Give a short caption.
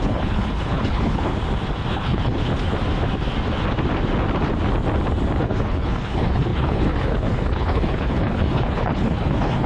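Steady wind noise buffeting an action camera's microphone as it rides at racing speed in a pack of road cyclists.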